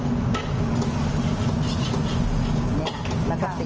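A metal spatula scraping and stirring in a wok as shrimp paste is mashed into fried garlic over the flame, with a light sizzle and irregular scrapes. A steady low hum runs underneath.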